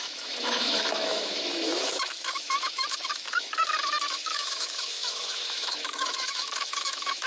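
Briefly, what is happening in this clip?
Yarn rustling and scraping over a crochet hook as a foundation chain is worked stitch by stitch: soft, small scratchy ticks.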